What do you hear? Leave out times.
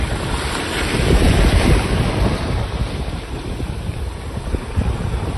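Small sea waves breaking and washing up on a sandy shore, with wind buffeting the microphone.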